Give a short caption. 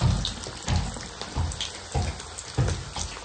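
Samosas deep-frying in hot oil in an aluminium kadai: a steady, dense crackling sizzle.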